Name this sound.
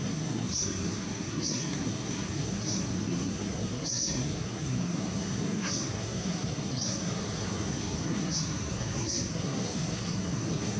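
animal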